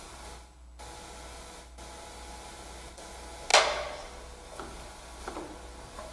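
Offering plates being handled: one sharp clatter with a short ring about three and a half seconds in, then a few softer knocks, over a faint steady hum.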